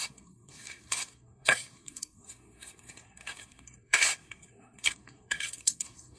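A metal utensil clinking and scraping against a metal pan as cooked crawfish are tipped out onto a plate, their shells clattering. The sound comes in short, irregular clatters.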